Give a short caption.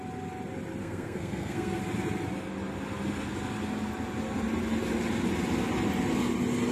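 KAI diesel-electric locomotive running light at low speed past the listener.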